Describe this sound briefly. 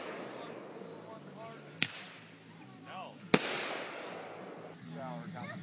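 Fireworks going off in a steady sequence.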